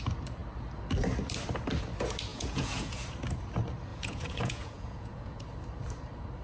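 Plastic grille and wiring harness being worked free by hand: a run of irregular clicks, knocks and creaks, the loudest about half a second in.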